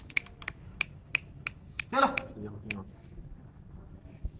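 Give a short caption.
A quick run of sharp clicks.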